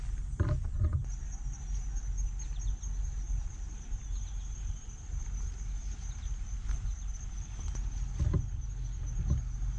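Footsteps through grass over a low rumble of wind and handling on the microphone, with a few soft thumps. A high, rapidly pulsing insect trill sets in about a second in and carries on steadily.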